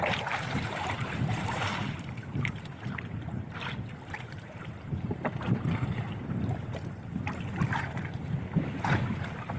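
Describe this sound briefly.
Sea water slapping and splashing irregularly against the hull of an outrigger fishing boat, with wind buffeting the microphone.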